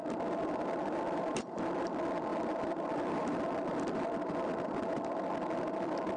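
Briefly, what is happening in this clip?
Steady wind rush and rolling road noise picked up by a camera riding on a bicycle along an asphalt road, with a few brief clicks from bumps.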